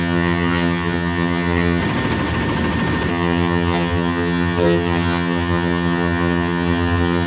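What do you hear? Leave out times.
Rear-loader garbage truck running: a steady low engine drone with a thin high mechanical whine above it.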